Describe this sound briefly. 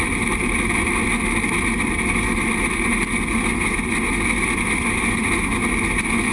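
Steady rushing noise from a moving narrow-gauge train, picked up by a camera on the front of the locomotive: wind over the microphone mixed with the train's running noise, even in level and with no distinct beat.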